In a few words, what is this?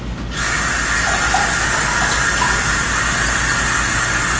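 water tap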